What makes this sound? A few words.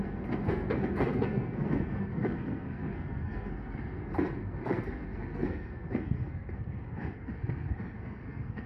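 train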